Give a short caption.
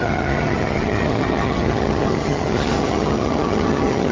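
Heritage electric streetcar, a replica Birney car, running along street track and growing steadily louder as it approaches.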